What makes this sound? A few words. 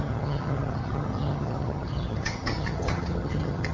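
food colouring tube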